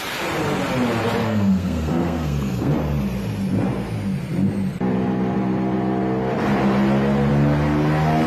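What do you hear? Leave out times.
Turbocharged Subaru WRX race engine, built to about 1300 wheel horsepower on 36 psi of boost, running at full throttle on an all-wheel-drive chassis dyno. The revs climb in a first pull, drop away.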